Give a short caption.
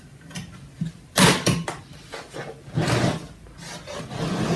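Olympia de Luxe manual portable typewriter being typed on.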